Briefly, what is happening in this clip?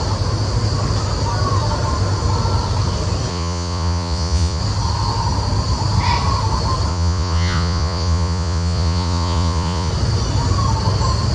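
Outdoor tropical ambience: a constant high buzz of insects, with a softer warbling chatter in the background and a few short, high, falling chirps, over a steady low hum.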